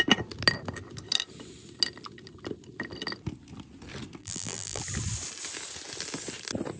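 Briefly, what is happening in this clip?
Meat cooking in an Afghan kazan, a cast-aluminium pressure pot on a wood stove.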